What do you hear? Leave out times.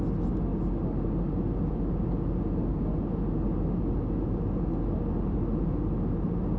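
Steady cabin noise inside an Airbus A320neo in cruise: an even, low rumble of the engines and the air rushing past the fuselage, unchanging throughout.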